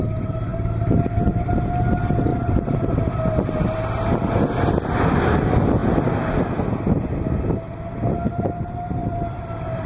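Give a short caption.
Outdoor tornado warning siren wailing, its pitch slowly rising and falling, over steady low rumbling noise.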